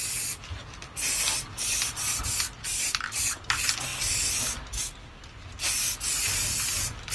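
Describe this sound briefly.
Aerosol spray paint can hissing in repeated bursts.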